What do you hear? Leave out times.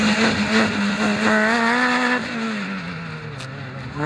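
Modified supercharged Lotus race car's engine revving hard around an autocross course, its pitch rising and falling through the turns.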